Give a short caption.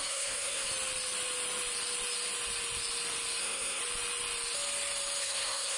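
Angle grinder with a sanding disc running steadily as it sands a resin screwdriver handle.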